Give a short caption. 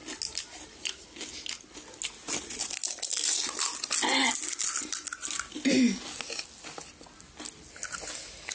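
People eating pani puri: crisp fried puri shells cracking and crunching between bites, with clinks of plates and utensils.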